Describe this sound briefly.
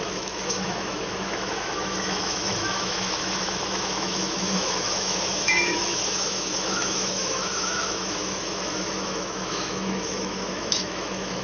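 Beetroot poori deep-frying in hot oil, a steady sizzle and bubbling, with a few light clinks of a metal slotted spoon against the pan as the poori is pressed and turned.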